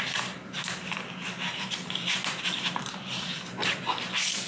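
Self-adhesive vinyl sheet being peeled from its paper backing and handled: faint, scattered rustles and crinkles, with a louder rustle near the end.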